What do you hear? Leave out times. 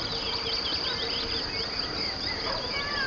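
Rural outdoor ambience: a steady high-pitched insect trill.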